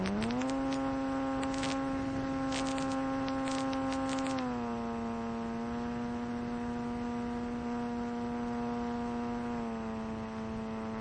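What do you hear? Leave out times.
RC T-28 Trojan model plane's engine and propeller, heard from a camera on board: the engine note dips.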